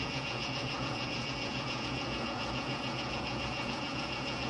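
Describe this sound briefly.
Old cast-iron floor drill press running steadily as its bit drills into a metal part clamped in a vise, with a steady high-pitched cutting whine over the motor hum.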